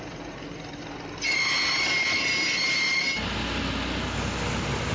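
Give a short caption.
Steady engine-like noise of construction machinery.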